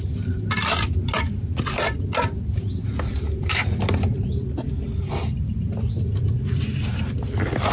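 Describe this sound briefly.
Rough stone blocks being handled and set by hand, knocking and scraping against each other and the ground.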